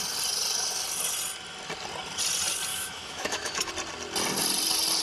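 Drill press boring a hole through a short wooden cylinder, the bit cutting into the wood in three spells with short quieter pauses between.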